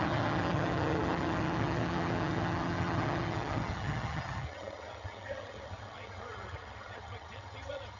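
Arena goal horn sounding a steady low chord over a cheering crowd, stopping about four seconds in. The crowd noise then drops away sharply, leaving a quieter murmur.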